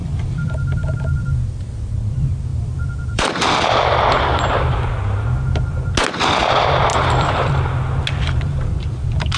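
Two .45 ACP pistol shots about three seconds apart, each followed by a long echoing tail that dies away.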